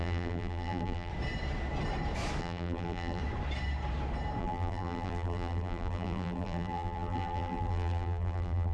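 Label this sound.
train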